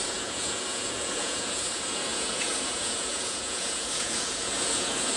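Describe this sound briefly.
Hundreds of wooden matchsticks burning in a tightly packed sculpture, a steady hiss of match heads flaring as the fire spreads along the rows.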